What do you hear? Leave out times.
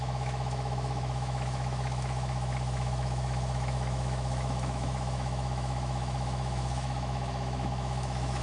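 Diesel engine of a John Deere 50G mini excavator running steadily under work, with higher tones above the engine hum that shift in pitch as the arm and bucket move.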